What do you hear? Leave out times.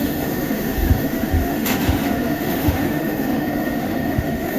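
Vintage Coleman 425C white-gas two-burner stove running steadily under a Coleman camp oven. A few light metal knocks come through as the oven door is opened and a cast-iron pan is set on the rack.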